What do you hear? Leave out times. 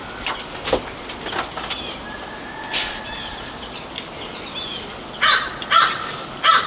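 A crow cawing.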